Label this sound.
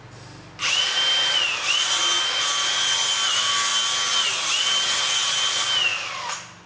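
power tool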